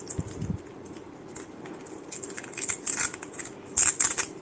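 Thin protective plastic film being peeled and crinkled off a metal watch strap: faint scattered crackles, with louder bursts of crinkling about three seconds in and again near the end.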